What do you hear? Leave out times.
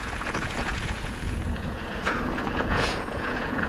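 Electric mountain bike riding fast down a dirt and gravel trail: tyres rolling and crunching over the loose surface, with short clicks and knocks from the bike over bumps, and wind on the microphone.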